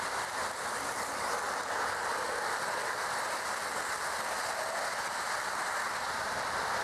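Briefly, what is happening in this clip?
Lionel O-gauge model trains running on three-rail track: a steady rolling rumble of metal wheels and motors on the rails.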